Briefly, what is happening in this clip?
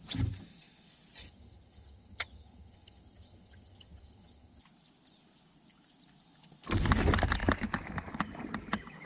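Baitcasting rod and reel worked from a kayak: mostly quiet.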